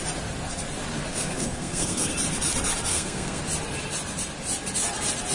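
A drawing tool scratching on paper in a series of quick short strokes, the lines of a lion's whiskers, most of them about one and a half to three seconds in.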